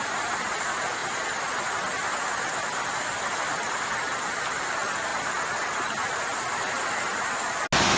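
Steady rush of water cascading down a fresh landslide channel over rocks and debris. Just before the end it cuts to a louder, deeper rush of muddy floodwater.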